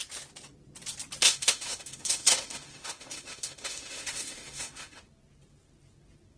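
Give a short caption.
Clear plastic wrapping crinkling and crackling as it is pulled open and worked off a stack of thick A4 photo cards.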